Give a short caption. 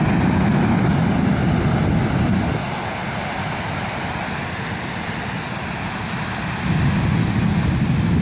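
Heavy surf breaking and washing up a cobblestone beach.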